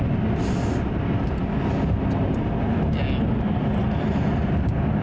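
Maserati GranTurismo S's 4.7-litre V8 running at a steady cruise with road and tyre noise, heard inside the cabin: an even low drone with no revving.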